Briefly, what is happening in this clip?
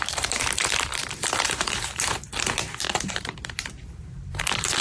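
Plastic trading card pack wrappers crinkling as they are handled and torn open, in long stretches of crackling broken by short pauses.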